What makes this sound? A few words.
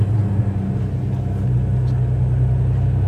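truck engine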